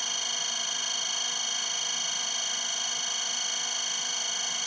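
Steady background hum made of several even, high tones, with no hits or voices.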